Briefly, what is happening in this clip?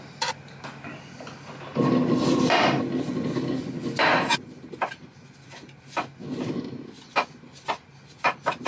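Chef's knife cutting the peel off a root vegetable on a wooden cutting board: rasping slicing strokes.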